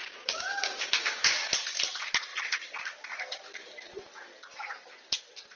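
Students in a lecture hall clapping and cheering with some whoops: thick, irregular applause that thins to scattered claps in the second half.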